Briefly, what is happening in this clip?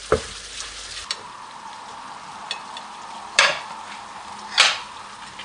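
Chicken curry frying in a nonstick pan: a steady sizzle, with a wooden spatula stirring and knocking against the pan and one short ringing clink.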